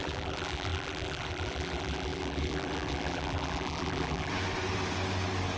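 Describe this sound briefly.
Large multirotor agricultural spraying drone's propellers at full speed as it lifts off and flies away.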